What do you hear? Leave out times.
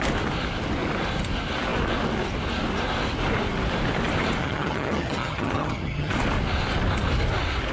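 Wind buffeting a camera microphone, with the rumble of a hardtail mountain bike rolling fast over a dirt trail and occasional sharp knocks.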